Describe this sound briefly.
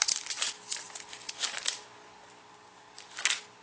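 Plastic snack wrapper of a rice cracker crinkling and being torn open, in repeated bursts with short pauses.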